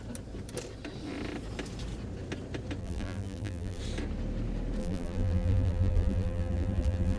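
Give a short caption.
Motorhome engine and road noise heard from inside the cab while driving, a steady low hum with scattered light clicks.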